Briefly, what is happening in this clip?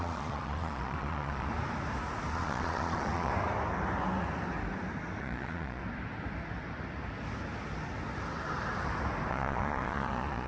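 Steady road traffic from a freeway beyond a sound wall.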